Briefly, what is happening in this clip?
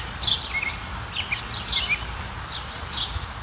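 Small birds chirping in the background, many short falling chirps, over a steady low rumble.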